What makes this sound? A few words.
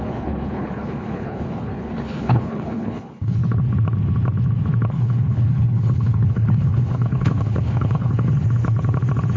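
wind noise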